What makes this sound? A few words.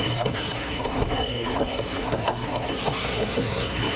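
vacuum cleaner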